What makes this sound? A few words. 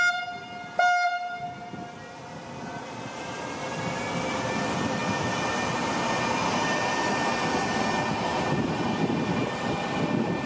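train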